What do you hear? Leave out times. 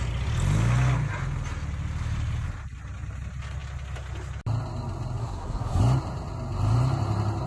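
Diesel engine of heavy earth-moving machinery working, revving up and easing off again and again.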